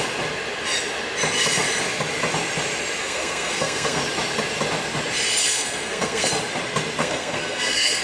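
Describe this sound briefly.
SS8 electric locomotive and a long rake of passenger coaches rolling past, wheels clacking and rumbling on the rails.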